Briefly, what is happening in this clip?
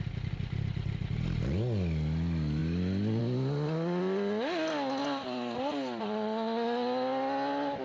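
Yamaha inline-four sport bike engines.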